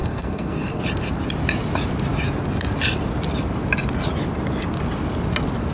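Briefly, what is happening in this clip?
Scattered light clicks and scrapes of small camp utensils and gear being handled.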